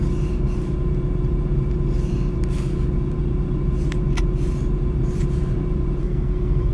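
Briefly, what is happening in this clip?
Graphite pencil scratching across sketchbook paper in short repeated strokes, over a steady low hum.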